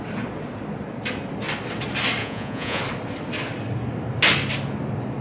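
Rummaging at a workbench: a few spells of rustling and clattering as parts are handled, then one sharp clack about four and a half seconds in, the loudest sound.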